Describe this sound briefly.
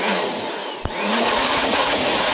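Jakmister 600 W handheld electric air blower running at full speed, a loud rush of air as its nozzle blasts into a desktop PC case.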